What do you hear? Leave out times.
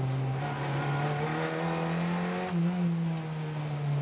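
Onboard sound of a Fun Cup race car's engine.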